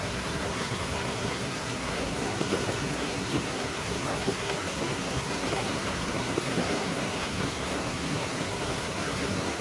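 A stream running over rocks: a steady, even rush of water, with a few faint small clicks on top.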